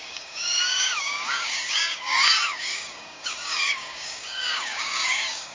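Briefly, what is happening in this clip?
FPV racing quadcopter motors whining, their pitch sweeping up and down again and again as the throttle is punched and eased, under a faint steady high tone.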